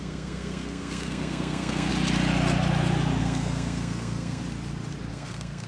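A motor vehicle passing by: its engine sound swells to a peak about two seconds in, then slowly fades.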